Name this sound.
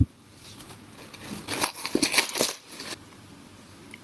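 paper wrapper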